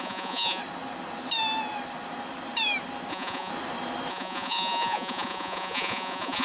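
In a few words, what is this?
cat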